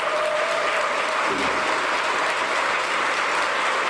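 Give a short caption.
Audience applauding steadily, a dense, even clapping that holds at one level throughout.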